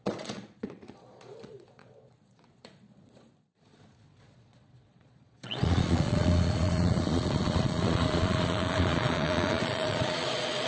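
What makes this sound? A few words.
vacuum cleaner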